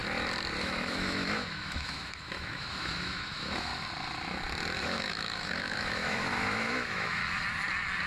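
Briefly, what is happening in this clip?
Motocross bike engine revving hard and rising and falling with the throttle, heard from the rider's own bike.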